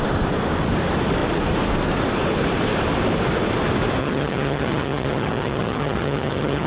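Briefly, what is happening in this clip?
Steady rush of a mountain headwater stream's flowing water.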